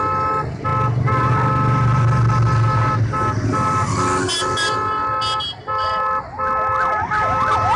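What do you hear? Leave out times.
A column of motorcycles riding past, with horns sounding in long, nearly continuous blasts and engines revving up now and then.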